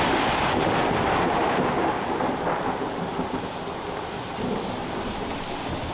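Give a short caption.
Steady heavy rain.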